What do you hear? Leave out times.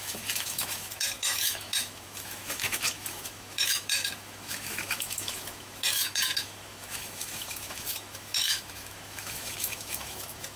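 Steel kitchen knife knocking and scraping on a ceramic plate while garlic is crushed and minced, in irregular short bursts of clicks and scrapes.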